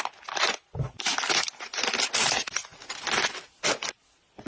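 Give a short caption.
Plastic treat packaging crinkling and tearing, clicks of plastic storage-box lids and latches, and small dry hamster treats pouring and rattling into a clear plastic box, in several longer stretches of rustle between many short clicks.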